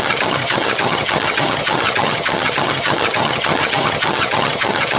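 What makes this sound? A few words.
loom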